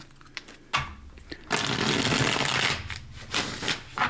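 A deck of tarot cards being shuffled by hand: a single tap about a second in, then about a second of rapid, dense card flutter, followed by a few light taps as the deck is squared.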